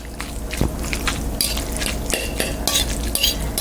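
A metal fork stirring tofu scramble on a plate, with irregular light clinks and scrapes against the plate and one sharper clink about a second in.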